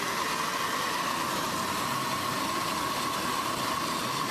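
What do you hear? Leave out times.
Gas jet burner firing steadily under a cooking pot.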